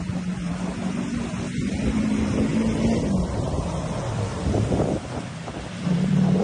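Lifted pickup truck's engine pulling hard as it drives through shallow surf, with water spraying off the tyres and wind on the microphone. The engine note steps up and gets louder about five and a half seconds in.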